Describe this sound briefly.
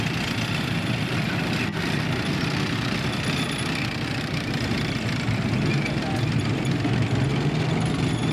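Tracked armoured personnel carriers driving past at close range, their engines running and their tracks clattering over the dirt in a continuous loud mix.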